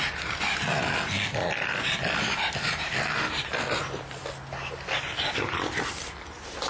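Pug puppies play-fighting and growling: a rapid, rough run of short noisy sounds.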